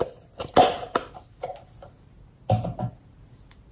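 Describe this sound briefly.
Close handling noises from small plastic and glass containers.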